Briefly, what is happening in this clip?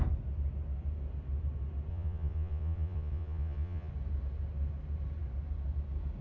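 Steady low rumble of the cruise boat's engine.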